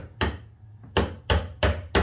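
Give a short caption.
Ball-peen hammer driving a steel roll pin into an anti-blowup tool, metal on metal.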